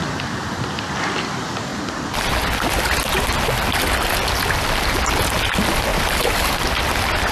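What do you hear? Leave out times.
Paddling an inflatable kayak: paddle blades dipping, water splashing and dripping in many small ticks.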